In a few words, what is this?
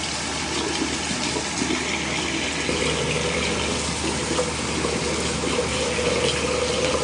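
water tap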